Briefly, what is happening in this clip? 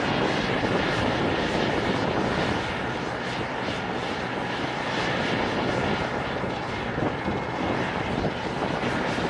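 MH-139A Grey Wolf helicopter running with its main rotor turning, a steady turbine-and-rotor noise from its twin turboshaft engines.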